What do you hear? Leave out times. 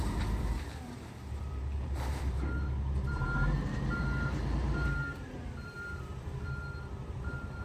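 Komatsu HM400-2 articulated dump truck's diesel engine running and revving up and down as it manoeuvres.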